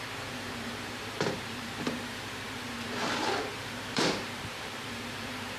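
ZF 8HP transmission valve body being handled and set down on a metal workbench: two light knocks, a rustle, then one sharp knock about four seconds in as it is laid flat, over a steady fan hum.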